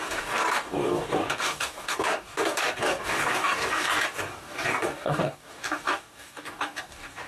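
Hornby plastic model station parts clattering and rattling against each other and their card box as they are handled and lifted out, a dense run of small clicks and knocks. It thins out to a few scattered clicks over the second half, with one sharp knock near the end.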